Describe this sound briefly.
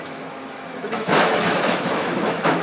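Scrap metal crunching, scraping and clanking as an Atlas material handler's grab crushes and tears at a tipper truck, over the steady run of the machine.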